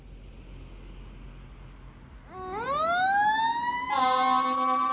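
Fire engine siren winding up about halfway in, its pitch rising steeply and then levelling off into a sustained wail. About a second and a half later a steady, low fire-truck horn blast joins it. Before the siren there is only faint road and wind noise.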